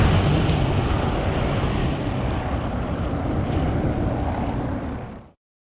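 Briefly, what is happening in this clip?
Cessna Caravan single-engine turboprop at take-off power, climbing away, its engine and propeller sound fading steadily.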